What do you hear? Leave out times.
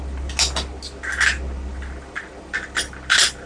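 Small metal parts of a gas-blowback airsoft rifle clinking and tapping as they are handled during assembly: a few separate sharp clicks.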